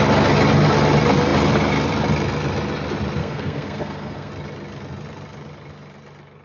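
Large farm-machinery diesel engine running at a steady speed with a low hum, fading out gradually over the second half.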